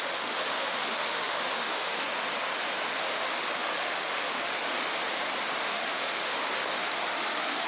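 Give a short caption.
Stream water spilling over a small stone weir and rushing through the rocks below it, a steady, unbroken rush.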